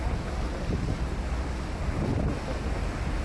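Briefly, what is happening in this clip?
Wind buffeting the microphone on the open deck of the Staten Island Ferry underway, over a steady rush of water from the churning wake.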